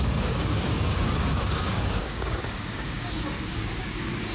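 Low rolling thunder rumble dying away about two seconds in, leaving a quieter steady background with a few faint high chirps.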